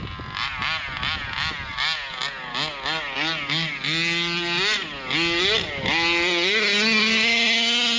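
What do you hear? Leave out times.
Rovan 1/5-scale RC car's small two-stroke gas engine revving up and down over and over as the car is driven.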